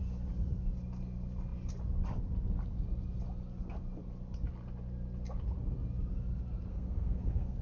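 Steady low drone of a boat's engine running, with scattered light clicks and knocks over it.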